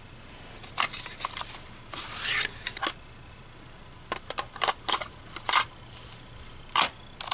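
Plastic clicks and snaps of a Jensen portable cassette player's keys and housing being pressed and handled: a dozen or so sharp clicks at irregular intervals, with a brief rubbing sound about two seconds in.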